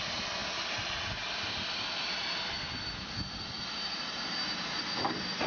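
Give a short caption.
BR Standard Class 5 steam locomotive with its cylinder drain cocks open, steam hissing loudly from both cylinders as it moves slowly forward.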